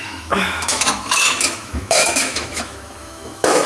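Glasses and dishes clinking and clattering as they are handled in a kitchen cupboard: about five sharp knocks with a bright ring, spread over a few seconds.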